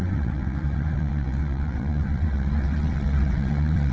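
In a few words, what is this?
diesel locomotive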